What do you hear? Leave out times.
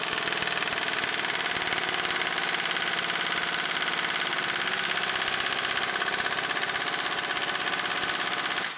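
Impact wrench hammering continuously through a shallow 19 mm impact socket on a torque dyno, a rapid, even rattle of blows.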